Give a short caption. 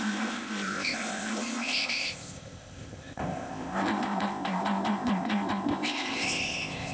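Drag-racing car engines revved hard in repeated bursts, their pitch climbing and falling, with tyre squeal from burnouts.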